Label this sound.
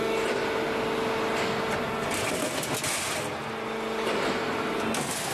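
roll forming machine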